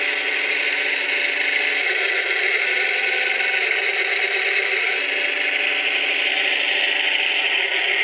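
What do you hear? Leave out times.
Caterpillar 966 wheel loader's diesel engine running with a steady mechanical rattle while it works its bucket to backfill a trench.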